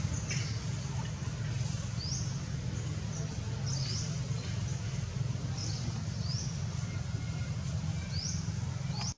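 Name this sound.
bird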